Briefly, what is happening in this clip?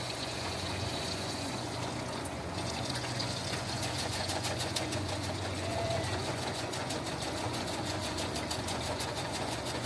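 Tap water running into a metal basin while a stainless steel pail is scrubbed with a brush.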